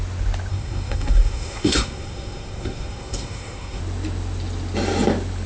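Scattered light clicks and knocks over a steady low electrical hum, with a sharper click about one and a half seconds in and a short cluster of knocks near the end.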